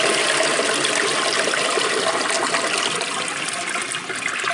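Toilet flushing: water rushing and swirling in the bowl, easing off toward the end.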